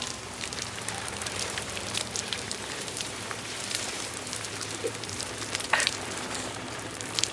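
Water spraying and pattering down like rain, a steady hiss dotted with sharp drop crackles.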